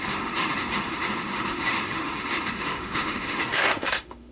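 Dozens of small capped sample vials rattling and clattering against each other as a hand stirs through them in a wide tray, with a sharp loud clack just before three and a half seconds in, after which the rattling stops.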